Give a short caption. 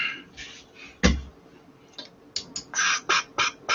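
Computer keyboard being typed on.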